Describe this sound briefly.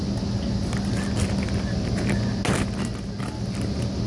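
Plastic zipper bags crinkling and rustling as they are handled.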